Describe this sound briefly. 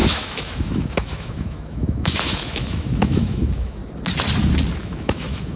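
Consumer fireworks going off.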